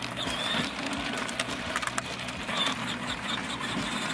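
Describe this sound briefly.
Power Wheels Hot Wheels Racer ride-on toy car driving: its electric drive motors hum steadily while the hard plastic wheels rumble and crackle over asphalt.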